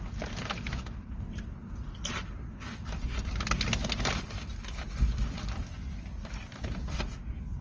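Plastic bag crinkling and rustling in irregular bursts over a low steady rumble; the crinkling dies down near the end.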